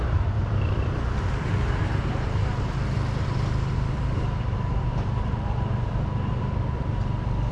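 City street traffic: a steady low hum of vehicle engines, with a thin steady whine running through it from about half a second in.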